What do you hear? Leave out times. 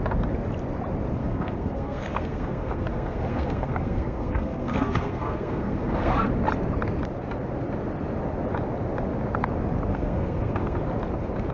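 Steady low rushing of wind and sea water around a fishing kayak, with faint knocks of gear on the hull.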